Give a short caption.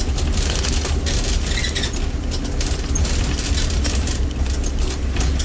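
City bus on the move, heard from the driver's cab: a steady engine drone over a heavy low road rumble, with rattles and clicks from the bus interior.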